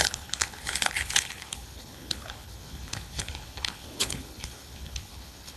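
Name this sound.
plastic wrapper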